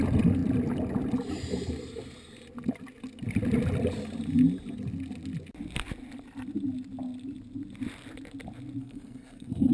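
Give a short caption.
A scuba diver's exhaled bubbles heard underwater.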